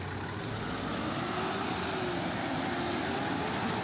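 Kenworth tractor-tanker's diesel engine running as it pulls past in traffic, over a steady wash of road and tyre noise. Its engine note wavers slowly up and down.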